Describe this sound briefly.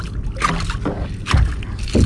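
Water splashing and knocks around a fishing kayak as a small hooked flathead is fought beside it. A string of short, sharp sounds.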